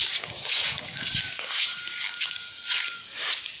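Footsteps of a person walking on a sandy dirt street, about two steps a second. A faint thin high tone is held for about two seconds in the middle.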